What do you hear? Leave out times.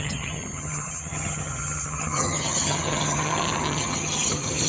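Live-steam miniature locomotive under way, its exhaust beating in an even rhythm over a continuous hiss of escaping steam from around the cylinders.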